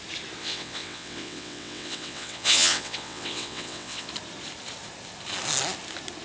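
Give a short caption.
Handling noise close to the microphone.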